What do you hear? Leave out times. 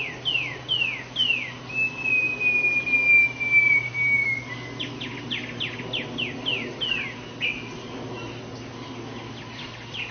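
Short-tailed babbler singing.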